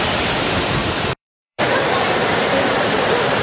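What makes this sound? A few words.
fountain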